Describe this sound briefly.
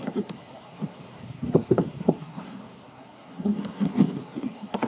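Wooden marking gauge and timber handled while marking out a joint: scattered light knocks and short scrapes.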